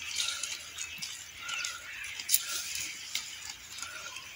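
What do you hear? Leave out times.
Two goats browsing on a leafy branch: faint rustling of leaves with scattered small snaps and crunches as they tear off and chew the leaves. Short faint chirps can be heard in the background.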